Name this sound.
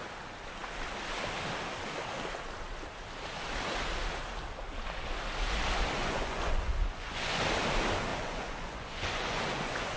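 lake waves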